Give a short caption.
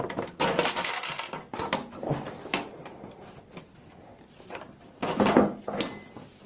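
Handling noises of a scooter's rear brake cable being pushed and worked through the frame: irregular clicks, taps and knocks, with several longer rubbing scrapes as the cable drags against metal and plastic.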